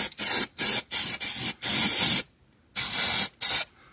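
Aerosol can of cavity wax sprayed in a series of short hissing bursts with brief gaps between them, pausing about two and a half seconds in before spraying again.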